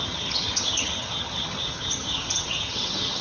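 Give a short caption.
Steady insect chorus.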